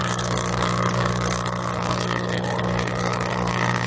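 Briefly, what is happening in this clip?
Microwave-oven transformer at about 1200 volts arcing between wires submerged in a jar of water: a loud electrical buzz with a crackling sizzle.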